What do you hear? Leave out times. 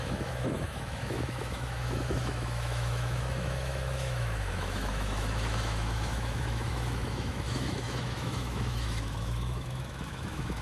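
Heavy diesel earth-moving machinery engine running steadily.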